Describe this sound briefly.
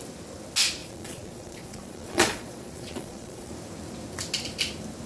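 Red king crab legs being cracked and picked apart by hand: scattered sharp cracks and clicks of shell, some in quick clusters, with light clatter against the plate.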